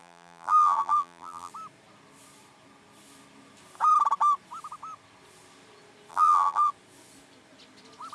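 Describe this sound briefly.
Zebra dove (local perkutut) cooing its rapid, stuttering call.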